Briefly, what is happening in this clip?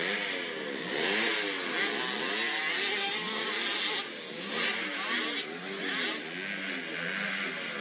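Several small youth motocross bikes running on a dirt track, their engines revving up and dropping back over and over as the riders open and close the throttle and shift, several engines overlapping.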